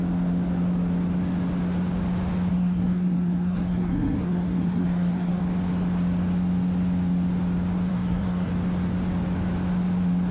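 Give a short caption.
Onboard sound of a radio-controlled Piper Cub model plane in flight: the motor and spinning propeller hum at a steady pitch over the rush of wind.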